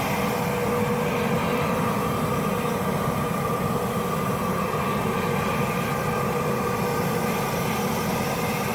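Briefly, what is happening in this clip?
Air blower running steadily with a constant whine, forcing air into a charcoal forge built from a gas grill, along with the rush of the air-fed fire. The air flow is way too much, even with the gate open.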